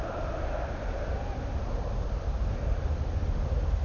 Maribor, Mestni park - distant sounds from the soccer arena
sounds from the nearby soccer arena, heard in Mestni park. Maribor plays against Zagreb.
(PCM D-50, DPA4060)